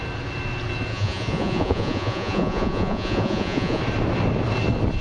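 Low steady rumble of an approaching diesel-hauled freight train that is still out of sight, with faint thin ringing tones above it and wind buffeting the microphone.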